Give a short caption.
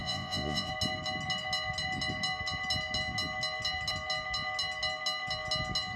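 Two mechanical warning bells of a Dutch automatic half-barrier level crossing ringing in rapid, steady strokes, signalling an approaching train.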